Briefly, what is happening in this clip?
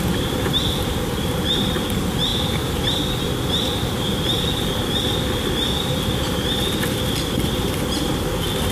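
Tree frogs calling in a steady, high-pitched chorus.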